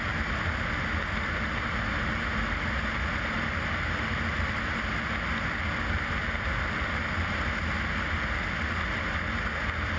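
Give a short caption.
Steady rush of airflow over an exterior-mounted camera on a single-engine propeller aircraft in flight, with the engine and propeller droning underneath.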